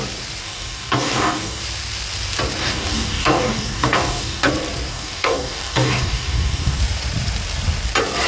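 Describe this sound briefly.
Apples sizzling gently on a Blackstone steel flat-top griddle over medium-low heat.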